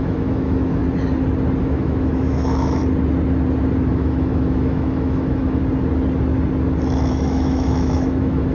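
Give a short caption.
Steady drone inside an airliner cabin in flight: jet engine and airflow noise with a constant low hum and a steady tone. A few brief faint noises come and go over it.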